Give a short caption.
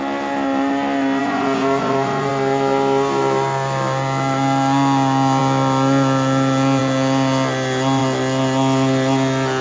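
Single-cylinder two-stroke chainsaw engine (GL5200M, 52 cc) driving the propeller of a large radio-controlled model plane in flight.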